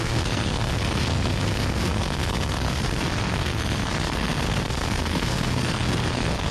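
Suzuki SV650's V-twin engine running hard at track speed, buried under a loud, steady rush of wind on the onboard camera's microphone.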